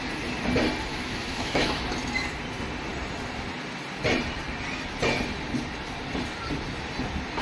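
Indian Railways passenger coaches rolling slowly past as the train departs, a steady rumble broken by sharp wheel clacks over rail joints, coming in pairs about a second apart.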